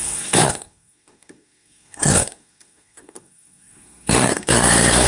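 Pneumatic impact (air) hammer rattling against a motorcycle handlebar spindle held in a vise, run in short bursts and then a longer one of about a second and a half starting about four seconds in, to vibrate a stuck bearing off the spindle.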